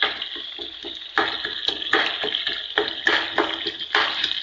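Chicken frying in oil in a pot, sizzling steadily, while a wooden spoon scrapes and knocks against the pot about twice a second as the cooked chicken is broken into shreds.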